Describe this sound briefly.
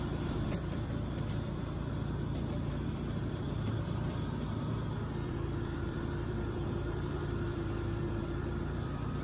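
A motor vehicle's engine running steadily with a low hum as it drives along.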